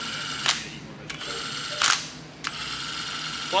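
Cordless power driver spinning nuts down the main-cap studs of an aluminum LS3 block, three runs of steady motor whine, each ending in a short loud rattle as the nut seats.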